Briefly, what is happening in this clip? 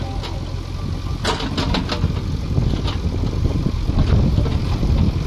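JCB 3DX backhoe loader's diesel engine running steadily as the backhoe digs into stony soil.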